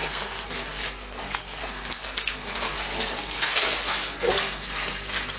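Hands rustling and crinkling plastic and paper packaging while unwrapping a small item, with irregular small crackles and taps throughout.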